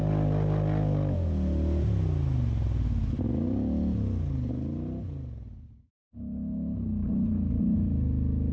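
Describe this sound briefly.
Polaris Sportsman 850 XP ATV's twin-cylinder engine revving up and down under throttle as it is ridden.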